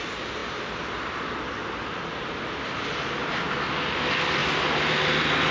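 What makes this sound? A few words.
wind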